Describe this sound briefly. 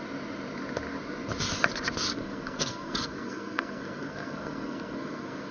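Steady hiss of room noise.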